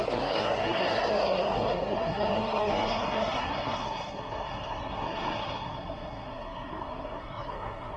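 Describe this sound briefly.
The two Pratt & Whitney Canada PW306D1 turbofans of a Cessna 680A Citation Latitude business jet on landing approach.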